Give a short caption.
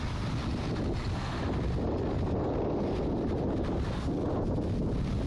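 Steady rush of wind on the microphone of a camera moving fast downhill, mixed with the hiss of sliding over snow.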